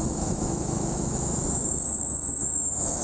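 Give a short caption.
Honda Win 100's small single-cylinder four-stroke engine running steadily while the motorcycle is ridden, under a dense rumble of wind on the microphone.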